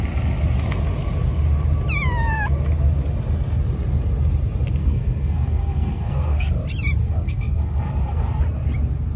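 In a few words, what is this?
cat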